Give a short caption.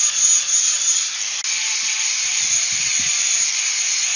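Steel hand scraper rasping old paint and filler off a milling machine's cast-iron body in quiet, uneven strokes.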